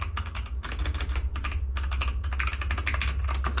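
Typing on a computer keyboard: a quick, uneven run of key clicks, with a steady low hum underneath.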